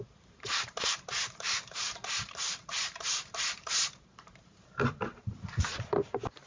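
Hairbrush raked through long hair, about eleven quick strokes at roughly three a second. Near the end come a few sharp knocks and rustles of the recording device being handled.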